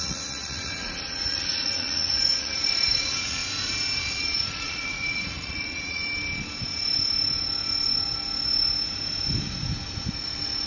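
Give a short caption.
JCZK 300C radio-controlled model helicopter in flight: a steady high-pitched motor and rotor whine that drifts slowly in pitch as the helicopter moves about.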